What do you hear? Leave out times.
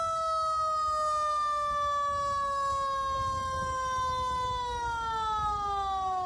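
Fire engine siren holding one high, steady pitch.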